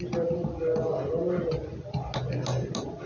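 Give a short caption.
Irregular, quiet sharp ticks of a small steel hand tool clicking against the bezel of a silver ring as it is worked by hand.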